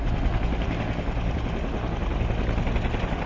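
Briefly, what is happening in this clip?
AH-1S Cobra helicopters' two-bladed main rotors beating in rapid, even blade slap over the running turbine engines.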